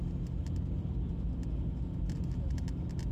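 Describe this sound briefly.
Steady low drone and road rumble of a GO Transit highway coach heard from inside the cabin while it drives.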